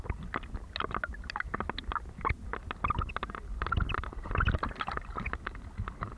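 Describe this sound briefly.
Muffled water sloshing and gurgling around an SJ4000 action camera in its waterproof case, worn on a swimming terrier's back, with many small knocks and scrapes from the case.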